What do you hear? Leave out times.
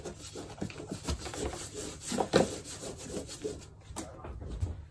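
Hands rubbing and pressing glued paper wallpaper against a wall, with irregular scraping and scattered clicks.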